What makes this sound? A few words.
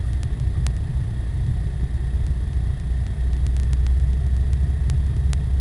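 car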